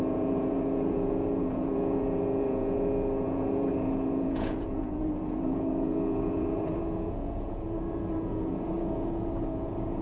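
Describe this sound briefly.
Kubota KX080-3 excavator's diesel engine and hydraulics running steadily under digging load, heard from inside the cab: a steady drone whose tone steps up and down as the boom and bucket are worked.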